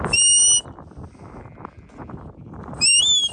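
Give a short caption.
Shepherd's whistle commands to a working border collie.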